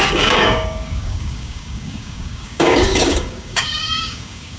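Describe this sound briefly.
A metal lid and kadai clanking, with a ringing tone after each hit.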